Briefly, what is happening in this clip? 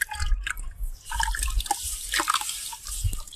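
Hands crushing a lump of brown sand under water in a tub.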